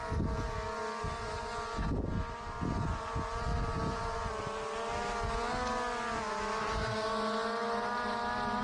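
A mountain bike's rear freehub buzzing steadily as the bike coasts downhill, its pitch wavering slightly with wheel speed. Knocks and rumble from the rough trail run underneath.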